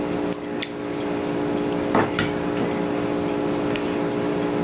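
A metal ladle and spoon clinking and knocking against a ceramic bowl as stew is ladled onto rice: a few light knocks, the loudest a little after two seconds in. A steady hum runs underneath.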